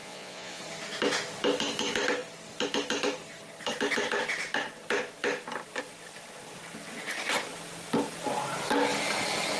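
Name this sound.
chisel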